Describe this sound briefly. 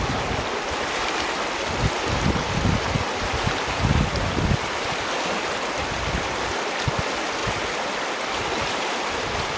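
Shallow river flowing fast over a stony bed: a steady rush of water.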